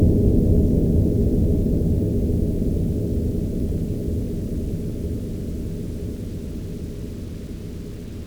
Sound effects > Other
Soul Parasite
And you just wait for phase three. Made with FL Studio.